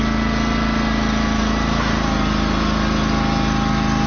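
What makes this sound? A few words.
lawn mower engine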